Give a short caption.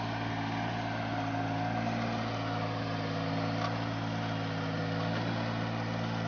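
VST 818 compact tractor engine running steadily under load while pulling a three-disc plough through orchard soil.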